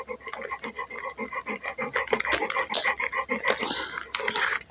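A large dog panting softly with quick, even breaths, and one sharp click about three seconds in.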